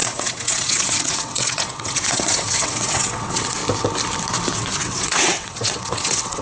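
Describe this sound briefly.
Plastic shrink wrap being torn and peeled off a DVD box set, crinkling and crackling throughout.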